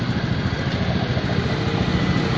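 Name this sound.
vehicle engine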